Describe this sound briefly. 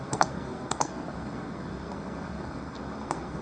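About eight short, sharp, separate clicks from operating a computer's mouse and keyboard, spaced irregularly, over a faint steady background noise.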